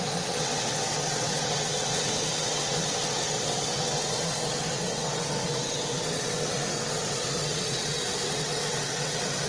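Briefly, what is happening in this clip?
Jet engine of the 1955 Ghia Streamline X Gilda concept car running, a loud steady whine and rushing hiss.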